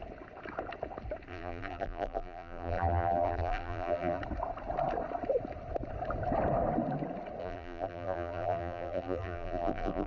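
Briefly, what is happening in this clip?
Underwater sound picked up by a submerged camera: a muffled water rush and gurgling, with many scattered sharp clicks and a few low surges.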